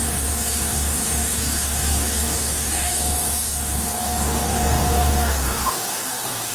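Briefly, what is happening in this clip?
Tormach PCNC 1100 CNC mill slotting 6061 aluminum with a quarter-inch four-flute roughing end mill at 5,100 RPM: a steady cutting tone over a low spindle hum and the hiss of the mist coolant spray.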